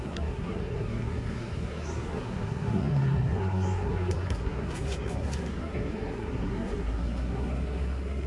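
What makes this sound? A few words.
road traffic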